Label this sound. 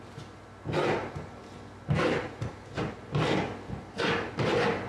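drywall knife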